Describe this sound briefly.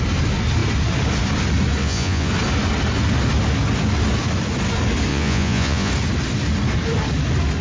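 Freight train of hopper cars rolling past close by: a steady low rumble of wheels on rail, with the wheels squealing briefly a few times.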